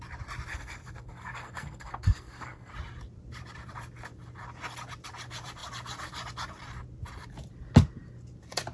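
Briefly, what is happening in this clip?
Paper scratching and rubbing as a piece of cardstock is glued onto a card base.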